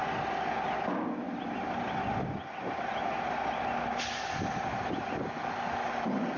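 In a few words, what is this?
truck engine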